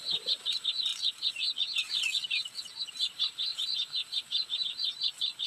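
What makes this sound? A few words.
chirping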